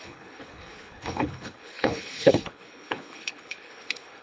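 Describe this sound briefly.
Hand-handling noises from rope, twine and a sailmaker's needle and palm.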